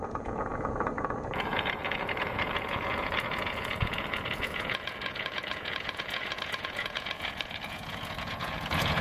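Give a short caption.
Many marbles rolling and clattering along grooved wooden marble-run rails: a continuous rumble full of rapid clicks as they knock against each other and the wood.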